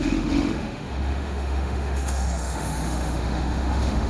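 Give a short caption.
Mack garbage truck's diesel engine idling steadily.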